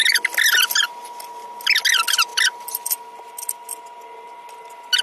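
Squeaking in three spells, the last one brief, as a man shifts his weight and rises from a power wheelchair to lean onto a bed.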